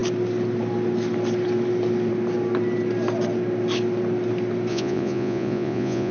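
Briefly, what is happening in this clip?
Inside a JR Kyushu 305 series electric train car: a steady electrical hum from the onboard equipment with faint scattered clicks and creaks. Nothing in the sound rises or falls.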